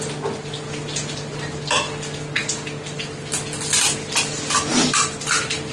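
Eating sounds from pani puri: one short crunch or slurp about one and a half seconds in, then several more in quick succession past the middle.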